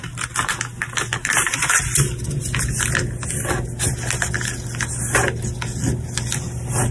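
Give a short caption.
Paper being handled and folded: faint, irregular crinkles and small crisp ticks as a flap of an origami paper plane is swivelled out and creased.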